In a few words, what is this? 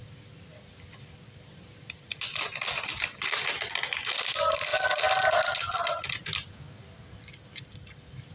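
plastic packaging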